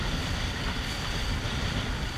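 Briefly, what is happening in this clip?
Wind buffeting the microphone and water rushing and hissing along the hull of a Mirror dinghy sailing fast in a fresh breeze.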